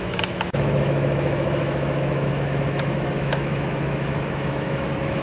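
Steady drone of a boat's diesel engine running under way. About half a second in it changes abruptly to a deeper, louder drone, with a few faint clicks over it.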